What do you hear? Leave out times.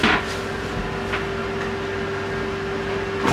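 Plastic toilet seat lid being handled.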